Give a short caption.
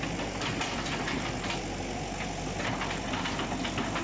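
Hitachi EX120-5 hydraulic excavator's diesel engine running steadily as the machine works, with scattered sharp cracks and knocks, bunched together in a few stretches, as the bucket shoves a felled oil palm and its fronds.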